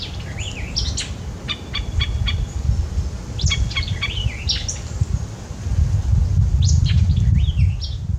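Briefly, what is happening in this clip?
Birds chirping and calling.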